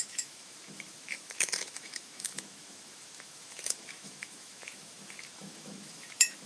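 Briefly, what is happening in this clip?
A cat chewing and crunching dry cat kibble, faint, in scattered small bites with a few sharper crunches.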